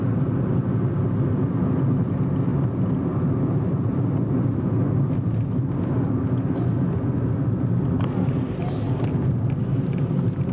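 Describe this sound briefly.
Engine and tyre noise of a car driving on a wet road, heard from inside the cabin: a steady, even drone.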